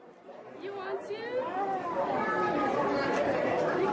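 Indistinct talk and chatter of several voices. It starts faint after a sudden cut and builds to steady conversation within about two seconds.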